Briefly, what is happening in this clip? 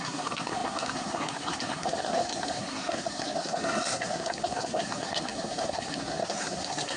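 Pot of doenjang stew simmering on a portable burner: a steady bubbling, with scattered small clicks and pops.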